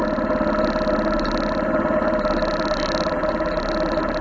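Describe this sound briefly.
Honda ATC70's small single-cylinder engine running under way, its pitch rising and falling with the throttle.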